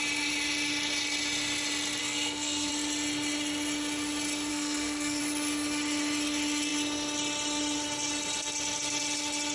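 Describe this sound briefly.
CNC router spindle running with a steady high whine while the bit cuts wood.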